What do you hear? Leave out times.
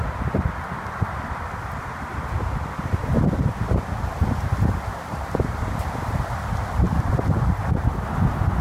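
Wind buffeting the microphone in gusts.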